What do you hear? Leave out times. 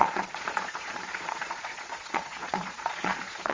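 Battered king oyster mushroom strips deep-frying in a pan of oil: a steady, fairly faint crackling sizzle of many small pops, with occasional sharper clicks.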